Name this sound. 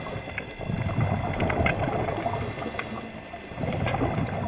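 water bubbles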